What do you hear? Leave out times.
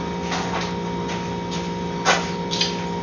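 Scattered clicks and light knocks of household items being handled over a steady hum.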